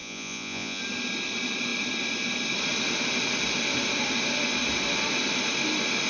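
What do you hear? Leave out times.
Xiaomi Mi Robot Vacuum switched on.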